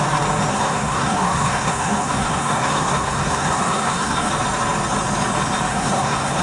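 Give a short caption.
Vacuum cleaner motor spinning a CD up to high speed.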